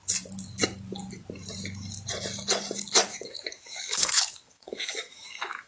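Close-up eating sounds: spaghetti being slurped and chewed, with many short wet mouth clicks and smacks. A louder slurp comes about four seconds in.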